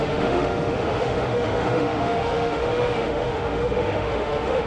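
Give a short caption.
A pack of dirt-track modified race cars' V8 engines running around the track, a loud, steady drone of several overlapping engine tones.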